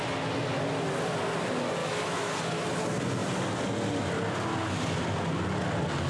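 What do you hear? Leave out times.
A field of semi-late model dirt-track race cars running at speed, many engine notes overlapping in one loud, steady sound.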